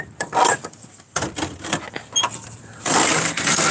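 Camera handling noise: the microphone bumping and rubbing against fingers and a shirt, with scattered clicks and knocks and a loud rustle about three seconds in that lasts about a second.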